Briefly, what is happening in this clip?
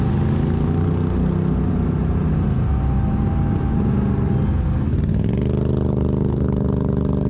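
ATV engine running under way, its pitch falling and climbing again several times as the throttle is eased off and opened up.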